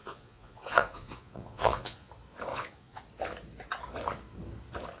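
A person drinking water from a glass in a run of gulps, about one swallow a second.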